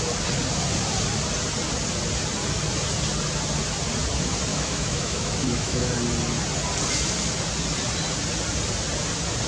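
Steady, even hiss of background noise with no clear events, with a few faint brief pitched sounds about five and a half seconds in.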